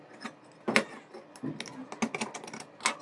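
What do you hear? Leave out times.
Metal parts of a disassembled microwave-oven magnetron being handled on a workbench: a string of clicks, taps and light scrapes.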